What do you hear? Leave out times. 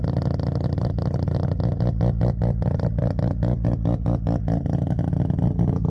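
Mazda RX-7 FD's twin-turbo two-rotor rotary engine running with a rapid, uneven pulsing, its revs swelling and easing back a few times.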